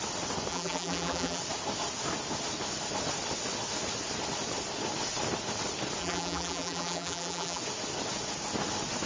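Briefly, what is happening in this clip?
Crown two-foot-gauge steam locomotive running with a steady hiss.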